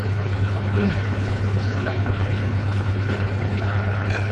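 A steady low mechanical hum, unchanging in pitch and level.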